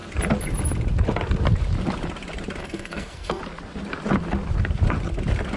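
Plus-tire mountain bike going over rocks: irregular knocks and rattles, a few a second, over a steady low rumble.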